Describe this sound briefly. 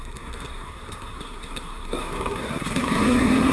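Dirt bike engine running along a forest trail.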